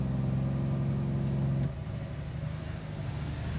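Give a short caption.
Cummins ISX15 diesel engine of a Kenworth T800 truck carrying 34 tonnes, running steadily under load.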